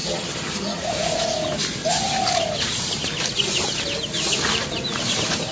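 Birds calling: two drawn-out low notes about half a second in, then a quick run of short, high, falling chirps.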